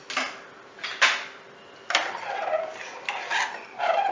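Metal spoon scraping and clinking against the inside of a metal pressure cooker pot while stirring mashed mango into jaggery syrup, in a series of separate strokes.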